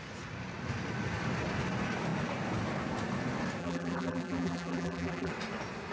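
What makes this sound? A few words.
steam locomotive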